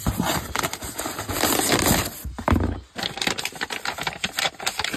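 Cardboard shipping box being opened by hand: packing tape ripping and cardboard flaps scraping and crackling, with the loudest tearing about two seconds in.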